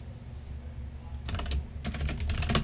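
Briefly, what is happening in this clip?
Short runs of light clicks, like keys being pressed, over a steady low hum.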